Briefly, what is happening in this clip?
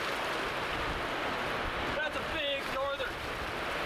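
Steady rush of turbulent spillway outflow, whitewater churning and washing against a rocky shore. A few faint voices come through it now and then.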